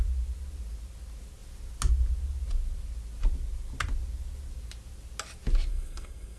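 Sharp plastic clicks and snaps of a Canon 60D's battery compartment door being worked off its hinge, about nine clicks at uneven intervals, with dull handling bumps against the camera body under the loudest ones.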